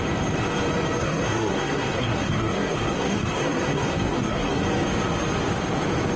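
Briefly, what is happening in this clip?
Aircraft turbine running steadily: a loud, unchanging whine made of several high steady tones over continuous noise.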